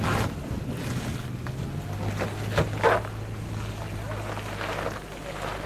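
Toyota Land Cruiser 80-series engine running steadily at low revs as the SUV crawls over a rock ledge, with wind buffeting the microphone and a few short, sharper noises about two and a half seconds in.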